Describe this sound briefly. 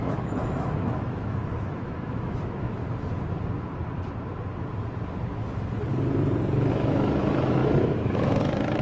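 Steady city street traffic noise from passing road vehicles, with a commuter train running on the elevated line.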